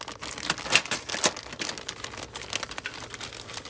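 Clear plastic bag crinkling as it is opened and a plastic model-kit sprue is pulled out of it. It is a quick, dense run of sharp crackles, heaviest in the first couple of seconds and thinning out after.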